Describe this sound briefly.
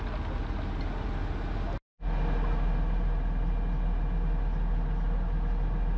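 Diesel farm machinery engine running.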